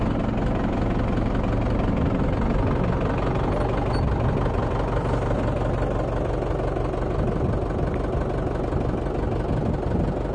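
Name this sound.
tractor engine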